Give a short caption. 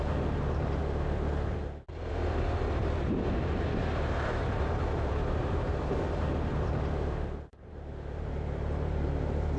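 Steady engine hum and road noise from a vehicle driving along a paved road.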